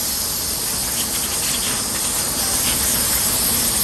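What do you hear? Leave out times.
Compressed air hissing steadily from a handheld blow gun aimed at a wooden rifle stock, drying off an acetone wipe.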